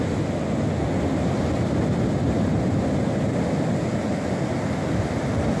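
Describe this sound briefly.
Waves breaking and washing up on a sandy beach, a steady rushing surf, with wind buffeting the microphone.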